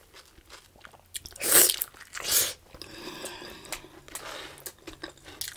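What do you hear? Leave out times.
Close-miked eating sounds: a person chewing a mouthful of rice, curry and fried food, with about ten sharp crunches and mouth smacks at irregular intervals.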